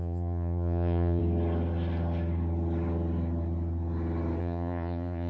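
Small propeller plane flying overhead: a steady, low drone from its engine and propeller.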